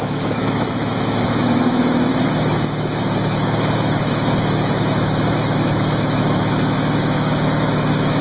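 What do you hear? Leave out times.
Tow boat's engine running steadily at speed, with wind and churning wake water rushing past.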